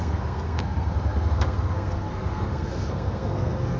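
A steady low rumble of background noise, with two faint clicks about one and a half seconds into it.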